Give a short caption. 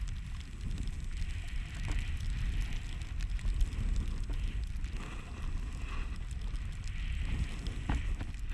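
Wind rushing over the microphone of a skier moving downhill at speed, a steady low rumble, with ski edges scraping on snow through the turns.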